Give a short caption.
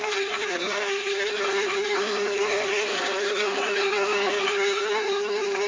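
Mortising machine running with a steady motor hum while its chisel cuts into a wooden block.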